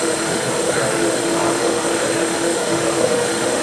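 Cremation furnace running: a steady rush of its burner and blower with a low, even hum underneath.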